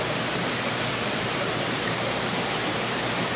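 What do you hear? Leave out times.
Steady rushing of water in a fish-shop aquarium, its circulation and aeration running.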